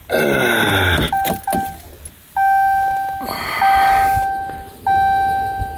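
A pickup truck's door-open warning chime dinging over and over, one clear tone about every 1¼ seconds, starting about a second in. Just before it comes a short, louder sound that falls in pitch.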